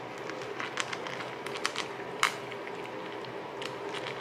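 Yorkie puppy eating dry kibble from a stainless steel bowl: irregular crunching and clicking as it picks up and chews the pieces, the loudest click a little before two and a half seconds in.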